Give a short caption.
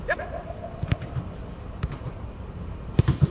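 Several sharp thuds of a soccer ball being struck, saved and hitting artificial turf in goalkeeper shot-stopping.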